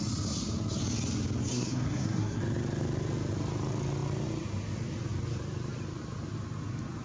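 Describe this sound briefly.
Steady low hum of a motor vehicle engine running.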